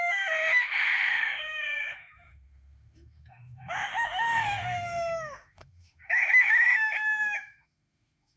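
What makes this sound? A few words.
rooster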